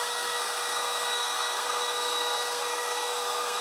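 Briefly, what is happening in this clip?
Cordless trim router running at full speed while cutting along the edge of a pine timber stair stringer.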